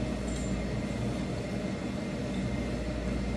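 Room tone: a steady low hum and hiss with no speech.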